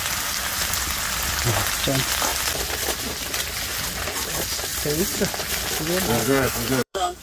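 Pork belly and onion slices sizzling on a round griddle pan over a portable gas stove: a steady, dense frying hiss that cuts off suddenly near the end.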